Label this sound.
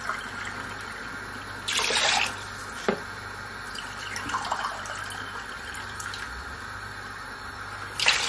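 pouring water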